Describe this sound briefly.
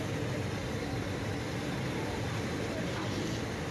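Steady roar of a gas burner on high flame under a large wok of oil, with the sizzle of whole chickens deep-frying.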